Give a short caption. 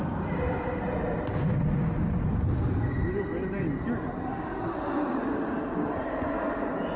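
Badminton racket strikes on a shuttlecock and sneaker squeaks on a wooden sports-hall floor during a rally, in a large echoing hall.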